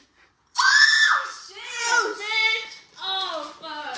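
Excited women's voices squealing and exclaiming, high-pitched, with one long held squeal about a second in. A sudden half-second of dead silence comes just before it.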